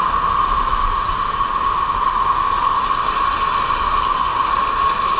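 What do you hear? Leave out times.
Steady rush of water gushing and spraying into the top of a water slide, a constant hissing noise.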